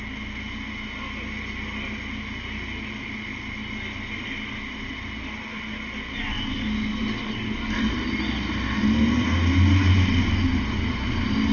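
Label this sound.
car engine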